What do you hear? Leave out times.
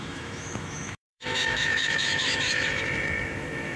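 Outdoor garden ambience with small birds chirping.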